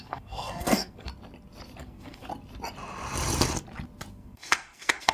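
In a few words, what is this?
slurping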